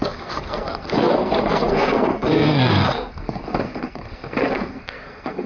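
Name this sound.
packaging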